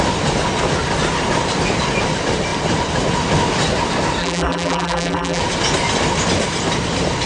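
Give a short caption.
Intermodal freight train's wagons, loaded with trailers and containers, rolling steadily past on the rails.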